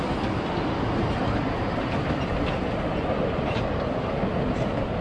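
Ride-on miniature park train running on its narrow-gauge track, a steady noise with no breaks.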